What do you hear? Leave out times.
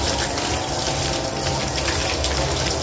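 Steady sound of running water.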